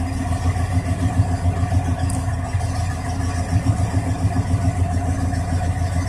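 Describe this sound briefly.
1990 Ford F-150's engine idling steadily, a low rhythmic pulse under a steady whining tone.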